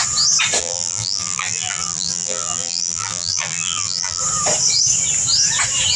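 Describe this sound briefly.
Small birds chirping repeatedly with short, high calls, over a steady high-pitched insect drone.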